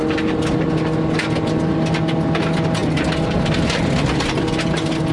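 Rally car's engine running hard at fairly steady revs, heard from inside the cabin, with gravel and stones pattering and clicking against the underbody as it drives on a gravel road.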